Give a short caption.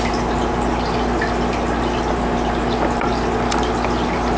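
Water dripping and trickling in an aquarium over a steady low hum.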